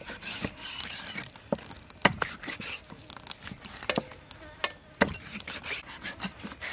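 Meat cleaver chopping a whole fish into steaks on a thick wooden chopping board: irregular knocks of the blade through flesh and bone into the wood, with three heavier blows about one and a half, three and a half and four and a half seconds in.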